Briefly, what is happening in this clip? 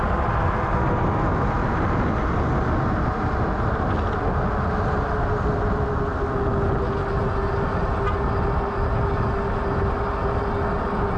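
Riding an electric bike at speed on pavement: steady wind and tyre rumble on the action camera's microphone.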